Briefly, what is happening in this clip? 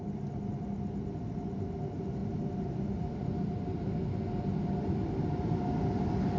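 Passenger train rolling through a station, with a steady rumble of wheels on rails and coaches clattering past.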